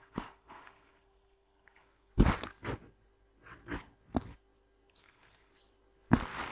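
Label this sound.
thumps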